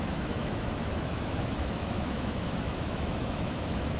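Dassam Falls' water cascading over rock ledges into its pool, a steady rushing roar that cuts off suddenly near the end.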